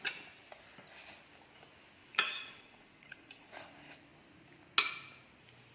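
Metal spoon clinking against ceramic plates: three sharp clinks about two seconds apart, each with a short ring, and a few fainter ticks between.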